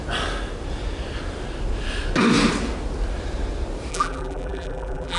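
A person breathing out in short huffs, with one loud sigh-like exhale about halfway through.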